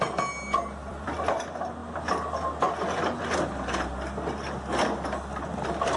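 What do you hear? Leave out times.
Hydraulic rock breaker on an L&T-Komatsu PC200 excavator hammering boulders: a rapid, steady pounding of the steel chisel on rock over the running diesel engine.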